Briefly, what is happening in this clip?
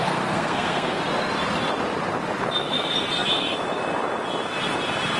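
A large pack of motorcycles riding together, many engines running at once, with horns honking on and off over the din.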